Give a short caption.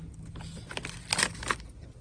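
Clear plastic packaging bag crinkling as bundled power-supply cables are handled and worked loose.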